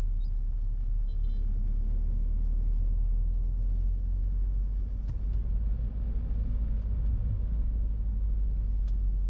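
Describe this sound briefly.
Peugeot 406 car being driven.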